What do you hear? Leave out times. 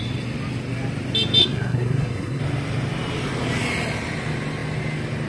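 A motor vehicle engine running steadily close by, a low even hum of street traffic.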